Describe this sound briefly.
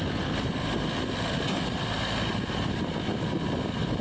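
Bobcat CT122 compact tractor's small diesel engine running steadily as the tractor is driven and its front loader worked.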